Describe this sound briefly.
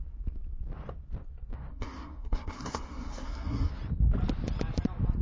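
Kick scooter and skateboard wheels rolling over a concrete skatepark with a low rumble, broken by sharp clacks of decks and wheels striking the surface.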